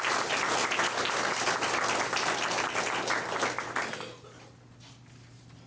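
Audience applauding, dying away about four seconds in, over a steady low hum.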